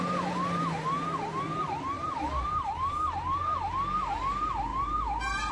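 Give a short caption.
A low engine rumble.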